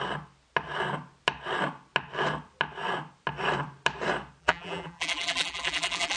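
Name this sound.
file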